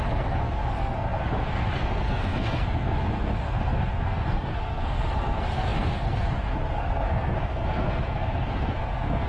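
Fishing boat's engine running steadily, with wind buffeting the microphone and water noise around the hull.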